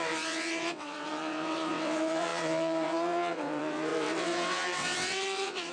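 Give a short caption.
Road-racing motorcycle engines at high revs, accelerating hard past.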